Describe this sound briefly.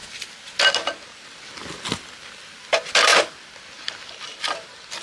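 Split firewood pieces set into a metal fire pit over burning fuel, knocking and clattering against each other and the metal.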